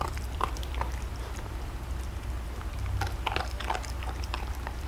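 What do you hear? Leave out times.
Corgi chewing crispy fried sweet potato: quiet, irregular crunches that come in small clusters, over a faint low hum.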